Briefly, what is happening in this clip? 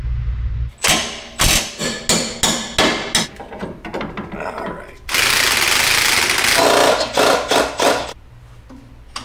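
Cordless impact wrench rattling in a series of short bursts, running suspension bolts during a shock swap.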